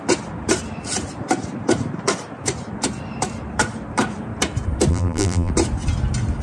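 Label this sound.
shovel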